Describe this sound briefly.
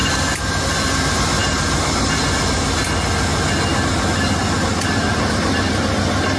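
VIA Rail GE P42DC diesel locomotive running under power as it pulls a passenger train away, a steady low engine drone, with the stainless-steel passenger cars rolling past behind it and a few sharp clicks from the wheels.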